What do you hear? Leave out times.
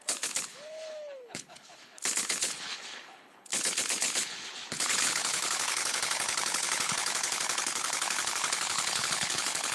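Machine gun firing full-auto in a long, rapid, continuous burst.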